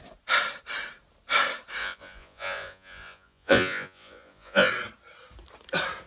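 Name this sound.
breathing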